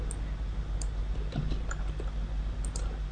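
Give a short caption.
Computer mouse buttons clicking now and then, short sharp ticks at irregular intervals, over a steady low electrical hum.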